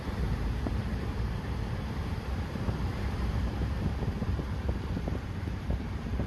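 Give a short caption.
Cessna 150's four-cylinder engine and propeller running, heard from inside the cabin over steady airflow noise while descending to land.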